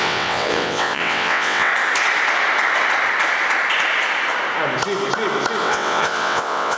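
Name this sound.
table tennis ball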